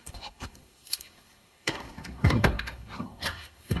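Antique pine wardrobe door being unlocked and opened by hand: a few light metallic clicks, then about two seconds in a louder knock and rubbing of the wooden door as it swings.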